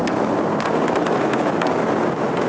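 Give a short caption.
Several large hide-headed Chinese barrel drums beaten rapidly with sticks: a dense, continuous drumming with strikes following one another too fast to count.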